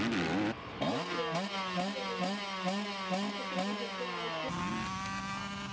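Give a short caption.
Dirt bike engines revving up and down in quick sweeps.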